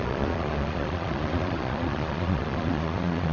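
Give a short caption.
Interior of a Solaris Urbino 15 city bus pulling away and driving on.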